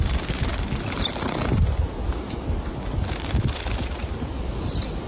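A small white-eye bathing in a ceramic bird bath: light splashing and wing-fluttering in shallow water, with a brief splashing flurry about a second in. A short high chirp comes near the end.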